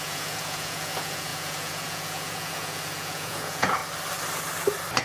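Onions frying in a saucepan with a steady sizzle, stirred with a wooden spoon, with a steady low hum underneath and a couple of short knocks near the end.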